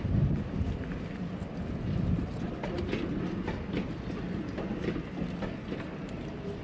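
Vintage teak passenger coaches rolling slowly past on the rails: a steady rumble of wheels on track with irregular clicks and knocks from the wheels and running gear, and a brief metallic squeal just after the start.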